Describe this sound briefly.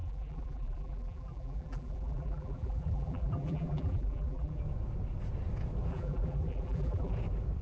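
Steady low rumble of a car on the move, heard from inside the cabin.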